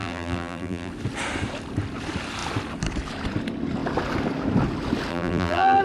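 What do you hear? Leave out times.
Wind buffeting the microphone and seawater sloshing and splashing around a pedal kayak's hull as it is pedalled hard across open ocean.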